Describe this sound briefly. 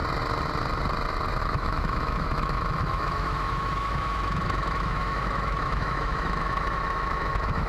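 Paramotor engine and propeller running steadily in flight. Its pitch dips and recovers slightly a few times.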